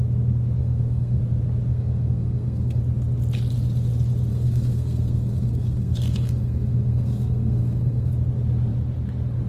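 Giant water-gel bead (Orbeez) squeezed and crushed in a bare hand: wet squishing crunches, the clearest about three and a half and six seconds in, with a steady low hum underneath.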